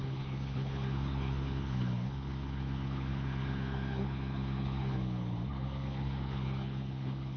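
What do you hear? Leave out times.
Baumalight 620D mini skid steer's diesel engine running steadily as the tracked loader drives and pushes its bucket into a dirt pile.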